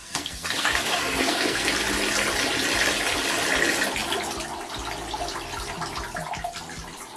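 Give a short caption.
Bathtub tap running, its water splashing over long hair as it is rinsed under the stream.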